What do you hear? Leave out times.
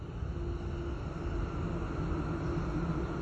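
A passing vehicle.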